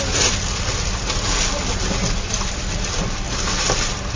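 Thin plastic bags crinkling and rustling as they are handled, in irregular crackly bursts, over a faint steady low hum.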